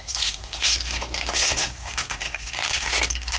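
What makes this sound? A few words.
foil wrapper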